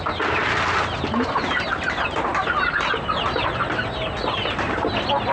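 Hens clucking, with chicks keeping up a stream of short, high, falling peeps, and a few sharp knocks.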